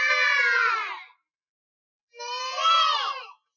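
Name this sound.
singing voice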